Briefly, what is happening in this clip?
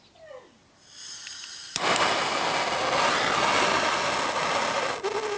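Hand-held propane torch being lit.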